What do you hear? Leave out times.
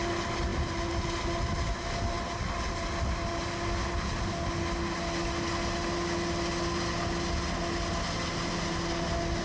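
Forage harvester chopping maize: a steady heavy engine and machine drone with a steady whine held on top.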